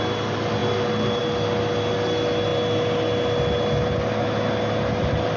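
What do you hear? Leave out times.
Vacuum cleaner running with its hose nozzle on the carpet: a steady motor whine with a few scattered clicks.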